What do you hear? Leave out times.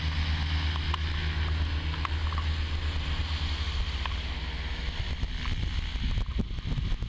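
Light tow plane's propeller engine running at full takeoff power as it pulls a glider aloft on a tow rope.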